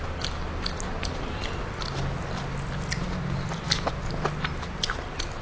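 Close-up chewing of a mouthful of rice, with many small wet mouth clicks and lip smacks. A faint low steady hum runs underneath.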